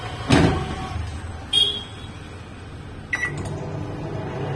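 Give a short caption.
Samsung microwave oven.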